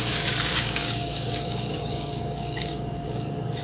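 Steady low appliance hum with a faint high tone, under light hissing and rustling that dies down after about a second.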